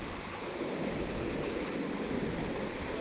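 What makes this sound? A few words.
river rapids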